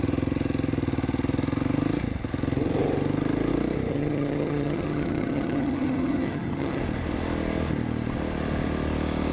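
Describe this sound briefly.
A supermoto's single-cylinder engine running under way, heard from the rider's position.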